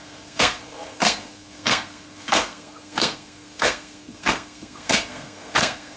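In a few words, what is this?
clicking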